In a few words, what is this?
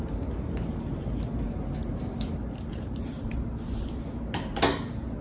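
scissors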